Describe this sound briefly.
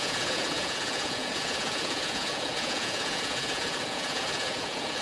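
Bandsaw running steadily, its blade cutting through a thick block of solid wood, with a steady whine over the cutting noise.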